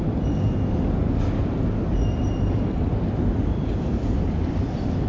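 Wind buffeting the microphone, a steady low rumble. Faint short high beeps sound twice, near the start and about two seconds in.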